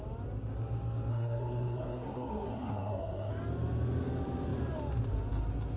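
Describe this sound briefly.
Solaris Urbino 18 IV articulated bus, with a DAF diesel engine and Voith Diwa 6 automatic gearbox, accelerating.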